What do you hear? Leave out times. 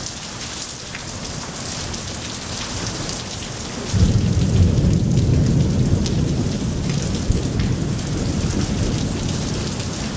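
Steady rain pattering on wet pavement, with thunder.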